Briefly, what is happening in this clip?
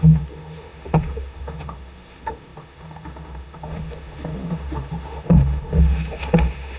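Gusty wind rumbling unevenly on the microphone aboard a small open fishing boat, with scattered sharp knocks and clicks from the boat and tackle as a fish is fought on rod and reel.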